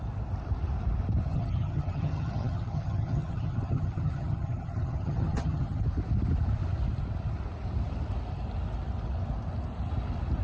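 Wind buffeting the microphone in uneven low gusts over a steady outdoor hiss, with one sharp click about halfway through.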